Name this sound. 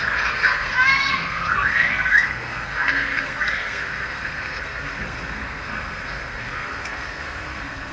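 crowd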